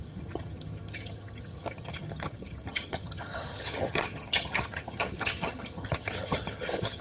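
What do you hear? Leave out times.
A person quietly chewing and biting into fried fish.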